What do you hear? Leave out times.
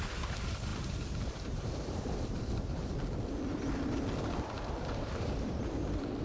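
Wind buffeting the camera microphone during a downhill ski run, a steady loud rumble, with the skis hissing and scraping over packed snow.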